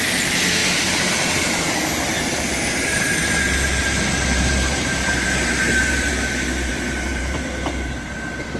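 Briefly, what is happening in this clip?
A two-unit East Midlands Railway Class 158 diesel multiple unit pulling away under power and running past close by, its diesel engines droning with a deep low hum.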